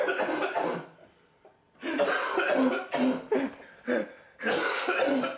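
A man coughing hard in three bouts of repeated coughs, bent over after being hit with a Frosty frozen dessert.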